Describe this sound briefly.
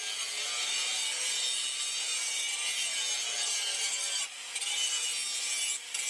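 Electric angle grinder with an abrasive disc grinding a steel knife blade: a steady high grinding noise that dips briefly a few times.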